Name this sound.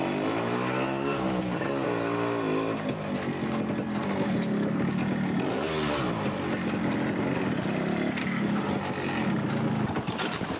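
motorcycle engine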